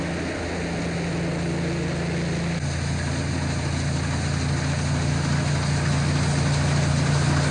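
Massey Ferguson combine harvester running steadily while harvesting: a low, even engine hum over machinery noise. The pitch of the hum shifts slightly about three seconds in.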